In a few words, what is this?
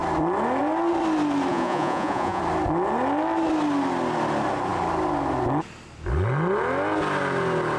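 car exhaust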